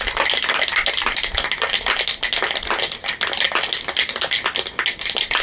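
Ice cubes rattling hard inside a cocktail shaker being shaken vigorously, a fast, steady clatter of sharp knocks.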